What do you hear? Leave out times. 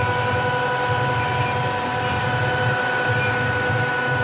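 CNC router spindle running at a steady pitch, a whine of several steady tones, as it mills a wooden blank turning on the rotary axis, over a low rumble of the cut.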